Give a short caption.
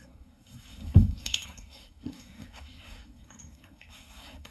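A dapple dachshund puppy and a grey curly-coated dog play-fighting.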